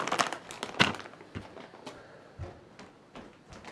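Foil chip bag crinkling and rustling as it is handled, densest in about the first second, then a few faint rustles and knocks.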